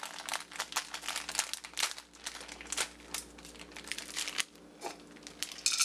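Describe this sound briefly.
Mini chocolate chips being scooped and poured into a plastic mixing bowl of oats: many small hard clicks and patters.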